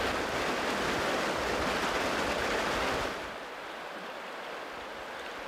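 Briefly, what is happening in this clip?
Fast river water rushing over rapids, a steady loud rush of noise.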